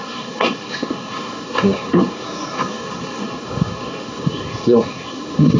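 Loose cedar boards knocking against each other as they are handled on a wooden table top: one sharp knock about half a second in and a softer one about two seconds in, over a faint steady hum.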